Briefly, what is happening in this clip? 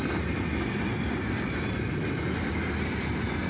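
Freight train of open gondola wagons rolling past close by: a steady, loud rumble of steel wheels on rail, with the wheels clicking over the rail joints.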